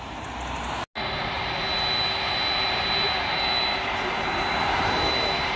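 Jet airliner engine noise growing louder, broken off about a second in; then a nearby twin-engine jet airliner taxiing, its engines running steadily with a high-pitched whine over the noise.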